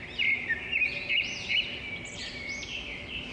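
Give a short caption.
Birds chirping in repeated bursts of quick, high notes.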